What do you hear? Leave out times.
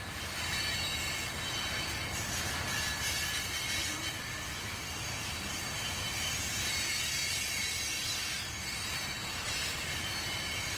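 Norfolk Southern freight train rolling past, its steel wheels on the rails giving a steady rumble with a constant high-pitched wheel squeal.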